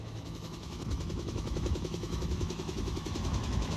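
Bell UH-1 'Huey' helicopter's two-blade main rotor beating in a fast, even rhythm of about ten blade slaps a second, growing louder from about a second in as it comes closer.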